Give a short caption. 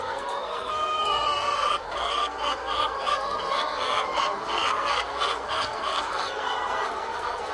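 A large flock of caged brown laying hens calling over one another in a steady, overlapping din.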